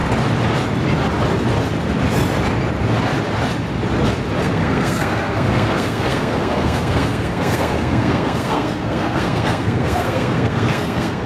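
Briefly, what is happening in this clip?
China clay slurry tank wagons of a freight train rolling steadily past: a continuous rumble of wheels on rails with repeated clickety-clack as the wheels cross rail joints.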